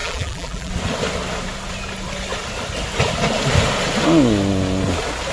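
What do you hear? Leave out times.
Water sloshing and splashing as Asian elephants wade and wallow in a muddy pond.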